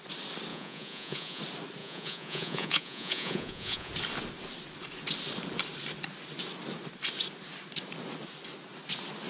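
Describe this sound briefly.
Cross-country skis shuffling through fresh snow, with irregular crunches and clicks from the skis and from ski poles planted in the snow.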